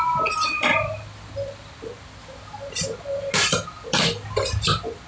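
Metal putty knife scraping and clinking in short, irregular strokes against a hand-held tray of wall putty and across the wall as putty is loaded and spread.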